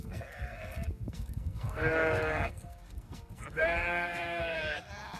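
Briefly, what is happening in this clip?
Sheep bleating again and again.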